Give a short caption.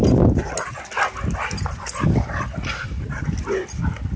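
Dogs vocalizing during rough play-fighting.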